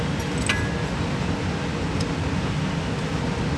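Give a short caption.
A steady low hum in the background.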